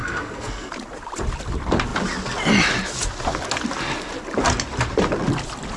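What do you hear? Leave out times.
Wind gusting on the microphone and choppy water slapping against a boat's hull, with scattered knocks.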